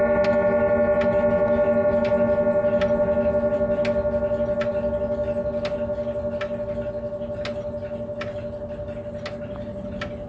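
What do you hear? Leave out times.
Howard Miller Haverhill grandfather clock's chime rods ringing out and slowly fading after a chime, with the movement ticking steadily.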